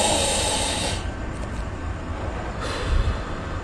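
A man breathes in deeply through his nose over a cup of hot ginseng tea, drawing in its steam: one long, breathy intake that fades out about a second in. A fainter breath follows about three seconds in.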